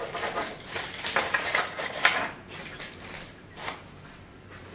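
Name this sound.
packaging handling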